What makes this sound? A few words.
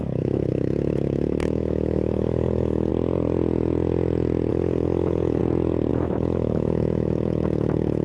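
motorcycle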